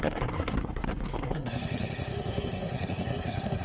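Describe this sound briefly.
Motorcycle ride recorded on helmet cameras: dense wind buffeting on the microphone over engine and traffic noise, broken by two abrupt cuts.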